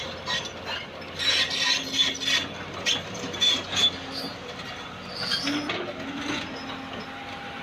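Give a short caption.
Diesel engines of a Cat 50 forklift and a crawler excavator running steadily on gravel.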